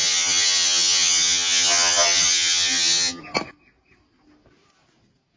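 Aerosol spray can hissing steadily as it sprays, cutting off abruptly a little under three and a half seconds in, followed by a single sharp click.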